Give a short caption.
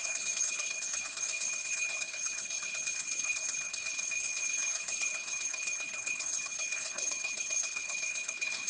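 The clockwork spring motor of a wind-up rotisserie ringing its bell: a rapid, continuous metallic ringing.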